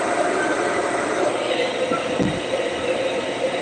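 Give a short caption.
Handheld hair dryer running steadily, blowing air.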